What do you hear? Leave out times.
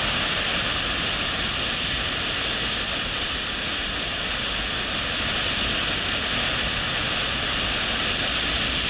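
Steady rush of wind and road noise from a motorcycle riding at speed, picked up by a camera mounted on the bike.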